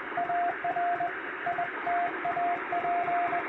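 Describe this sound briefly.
International Morse code sent by hand on a straight telegraph key: a steady mid-pitched tone keyed on and off in dots and dashes, spelling out five-letter practice code groups, over a steady radio hiss.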